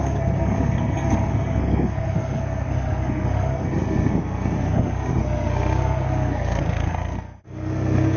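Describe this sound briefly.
Farm tractor's diesel engine running steadily under load while pushing soil with a front dozer blade.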